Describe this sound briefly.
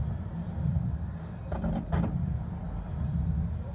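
Fireworks going off at a distance: a continuous low rumble of booms.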